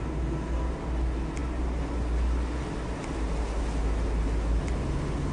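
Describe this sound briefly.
A Jeep driving slowly through a rock tunnel, heard from inside the cab: a steady low rumble of engine and tyres that swells a little now and then.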